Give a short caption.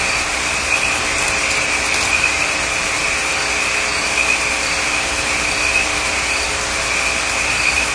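Crickets chirping in a steady chorus, one constant high trill, over a low electrical hum, with a few faint clicks now and then.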